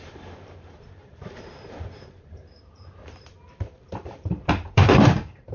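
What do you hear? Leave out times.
Paper and packaging rustling softly as a parcel is unwrapped.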